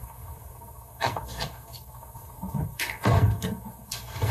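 A series of light knocks and clicks of hard objects being handled and set down on a hard surface, the loudest knock a little past halfway.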